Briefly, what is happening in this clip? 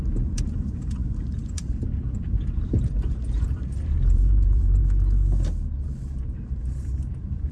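Car driving, heard from inside the cabin.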